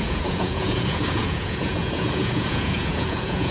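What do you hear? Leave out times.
Freight train cars rolling past, their wheels making a steady clickety-clack on the rails.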